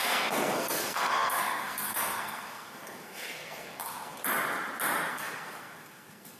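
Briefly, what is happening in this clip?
Table tennis ball struck back and forth in two rallies, a quick run of sharp clicks from the ball on the bats and the table, each ringing briefly in the hall.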